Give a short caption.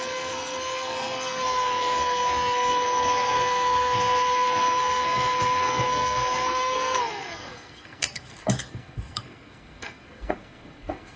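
Electric hand mixer running steadily, beating eggs into creamed butter and sugar in a metal bowl.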